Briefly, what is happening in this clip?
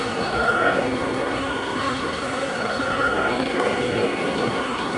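Household vacuum cleaner running steadily while vacuuming the floor, its motor whine drifting up and down in pitch.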